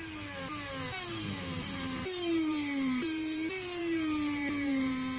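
Handheld rotary tool with a small cutoff wheel cutting notches into a wooden handle. The motor's whine drops in pitch each time the wheel bites into the wood and jumps back up as it lifts off, over and over. The sound changes abruptly near the end.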